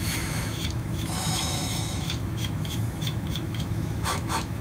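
Small metal hand tool scraping and clicking as it unscrews a skull pin of a halo brace: scraping rubs in the first two seconds, then a run of light clicks about three a second, with two short rubs near the end, over a steady low hum.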